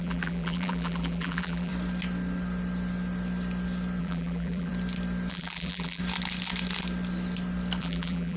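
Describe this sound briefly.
Crinkling of clear plastic wrapping and light clicks of plastic parts being handled: a few scattered crackles early on.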